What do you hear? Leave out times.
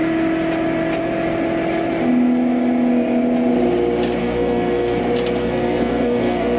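Side-by-side UTV's engine heard from inside its cab as it drives off.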